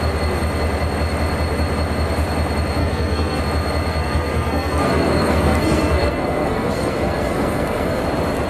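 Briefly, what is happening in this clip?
Diesel locomotive engine idling: a steady low hum under a general hiss.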